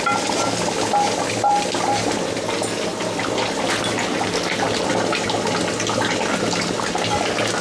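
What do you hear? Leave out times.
A hot-oil tempering of fried onions and cumin tipped into a pot of simmering duck curry, hissing and bubbling, while a wooden spoon stirs and knocks against the pot and pan now and then.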